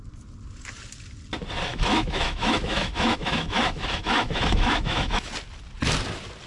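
Wooden-framed bow saw cutting through a log in quick back-and-forth strokes, about five a second. The sawing starts about one and a half seconds in and lasts about four seconds, followed by a single sharp knock.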